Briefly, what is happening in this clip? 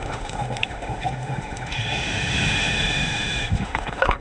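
A scuba diver breathing through a regulator underwater: a quiet hiss on each inhale.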